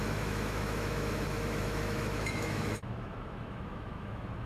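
Komatsu PC210-10M0 hydraulic excavator running close by: a steady low hum under an even noise, with a faint short clink near the end of it. About three seconds in the sound drops abruptly to a quieter, steady machine hum.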